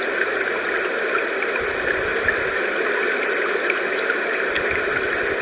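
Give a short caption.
River water running over a stony bed at the shore: a steady rushing, with faint low rumbles coming and going.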